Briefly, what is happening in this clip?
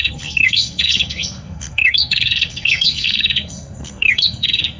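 Caged female prenjak calling in rapid bouts of sharp, high chirps, with short pauses between the bouts.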